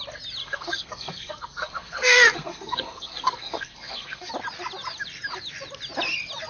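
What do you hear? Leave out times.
Chickens clucking and calling without a break.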